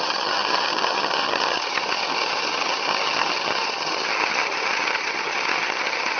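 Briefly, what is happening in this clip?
Self-shielded flux-cored arc welding with 0.045 wire: a steady, continuous crackling and spitting arc as a fillet weld is run along steel plate. The self-shielded wire transfers in a globular mode.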